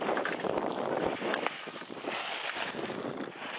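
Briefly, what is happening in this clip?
Slalom skis scraping and carving on hard-packed snow through quick turns, with sharp clacks as gate poles are struck, over wind noise on the microphone.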